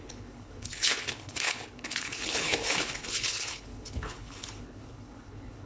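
Plastic wrapping of sliced cheddar cheese crinkling as slices are pulled out of the packet, in three bouts of rustling, the longest from about two to three and a half seconds in.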